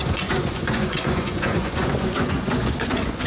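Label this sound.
horse and cart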